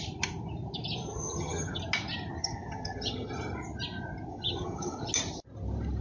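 Birds chirping over a low background, with a few sharp clinks of hand tools on a removed VW Beetle engine; the loudest clink comes about five and a half seconds in. Right after it the sound cuts out for a moment and a low steady hum follows.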